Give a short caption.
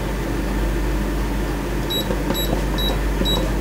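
Blaupunkt Q3200 alarm remote keypad beeping as a code is keyed in.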